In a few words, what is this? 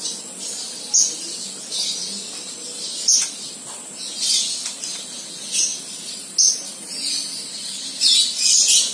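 bird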